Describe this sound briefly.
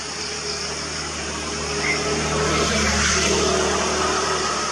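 Steady high hiss of an insect chorus.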